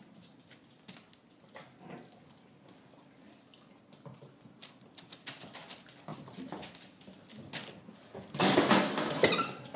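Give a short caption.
Vizsla puppies moving about on a wooden floor: scattered light clicks and a puppy lapping water from a glass bowl.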